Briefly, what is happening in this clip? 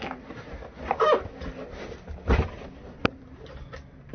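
Long cardboard box being opened by hand: the lid is lifted and slid off, with cardboard scraping and rustling and a few sharp knocks and clicks scattered through.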